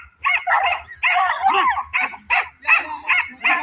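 Hunting dogs yelping and barking in rapid, repeated high-pitched calls, several overlapping around the middle: excited dogs held on leads at the start of a race, waiting to be slipped after a lure.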